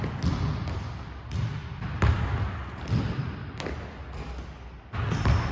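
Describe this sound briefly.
A basketball being dribbled and bounced on a hardwood gym floor.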